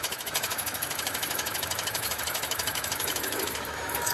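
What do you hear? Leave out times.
Drill press cutter machining a steel hub plate, with a rapid, even, rhythmic chatter.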